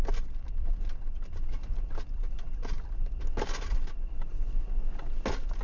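Steady low wind rumble on the microphone, with irregular crunching and clinking steps on a gravel track. The loudest steps come about halfway through and near the end.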